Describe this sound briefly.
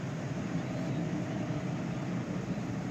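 Jet noise from USAF Thunderbirds F-16 Fighting Falcons flying a display.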